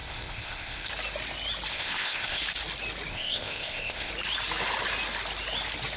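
Young African bull elephant splashing mud and water in a shallow waterhole while mud bathing: one loud splash about one and a half seconds in and a softer one about four and a half seconds in.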